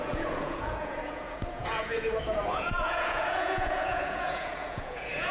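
A handball bouncing a few times on an indoor court, the dull bounces faint and echoing in a large sports hall, with faint distant shouts from players.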